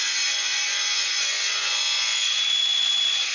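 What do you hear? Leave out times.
Table saw running with its blade cutting wood as a crosscut sled is pushed through it, a steady motor hum under the hiss of the cut.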